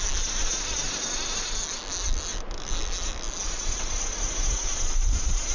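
Steady high-pitched buzzing of insects, with wind rumbling on the microphone. The buzz stops near the end.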